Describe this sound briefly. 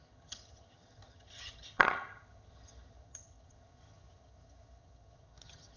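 Packaging being handled during an unboxing: scattered small clicks and rustles.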